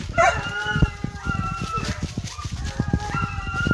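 Several overlapping long, held howling calls from a pack of hunting dogs baying on a chase, over the crunch and thump of footsteps pushing through brush.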